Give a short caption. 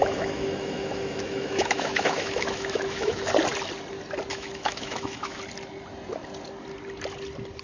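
Hooked tilapia thrashing and splashing at the water's surface as it is hauled in on a handline.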